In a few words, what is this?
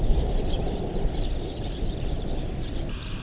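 sparrow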